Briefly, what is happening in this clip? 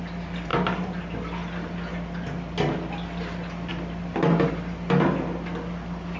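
Scattered knocks and clunks of a motorcycle fuel tank being handled and wiggled onto its rubber mounting grommets, over a steady low hum.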